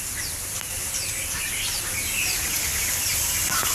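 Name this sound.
rooster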